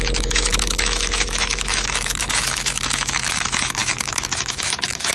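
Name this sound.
printer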